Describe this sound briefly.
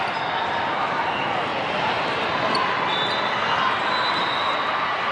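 Indoor volleyball play in a gym: many voices talking and calling over one another, with a few sharp smacks of the ball on hands or the court floor.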